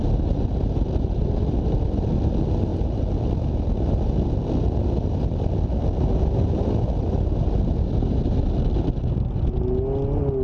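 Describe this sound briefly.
Mazda MX-5 Miata (ND) four-cylinder engine under hard driving, its pitch rising several times as it accelerates and dropping as it lifts for the cones, over heavy wind buffeting on an outside-mounted microphone.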